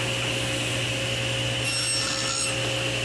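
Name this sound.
power saw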